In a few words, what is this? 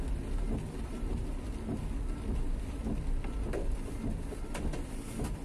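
rain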